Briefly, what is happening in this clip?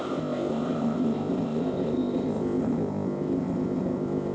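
Siemens Class 350 Desiro electric multiple unit arriving at the platform: its traction equipment whines in several tones that shift in pitch as it slows.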